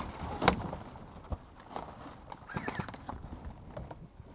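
Dry leaf litter crunching and clothing and gear rustling as someone moves and settles into a crouch, with a few sharp knocks, the loudest about a second in.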